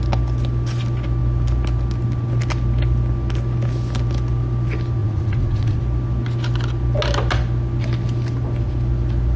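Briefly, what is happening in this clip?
Quick light clicks and crinkles of small objects being handled close by.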